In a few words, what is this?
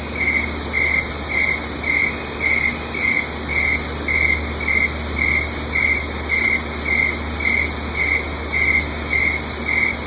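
insect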